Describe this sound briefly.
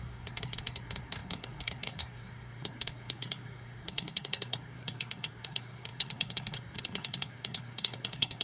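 Logitech G305 wireless gaming mouse being clicked, its buttons giving sharp clicks in rapid bursts.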